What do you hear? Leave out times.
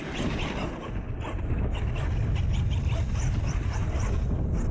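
Kyosho USA-1 Nitro monster truck's small two-stroke glow engine running and revving as the truck drives over sand.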